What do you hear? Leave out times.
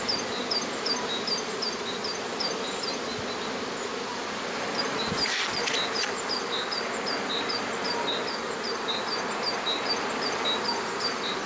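Honeybees buzzing in a steady hum around the entrances of Langstroth hives.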